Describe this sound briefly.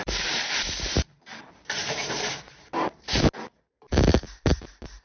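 Hammer tapping a sheet-steel patch panel into the cab's old fuel-filler hole, in short bursts of blows, with longer stretches of scraping and rubbing on the metal.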